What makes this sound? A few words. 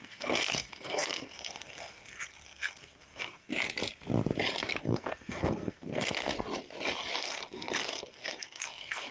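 footsteps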